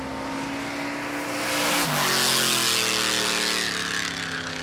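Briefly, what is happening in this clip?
Chevrolet pickup's ZZ572 big-block V8 revving and driving past in several separate passes, its pitch climbing and falling with each rev and breaking off abruptly between passes.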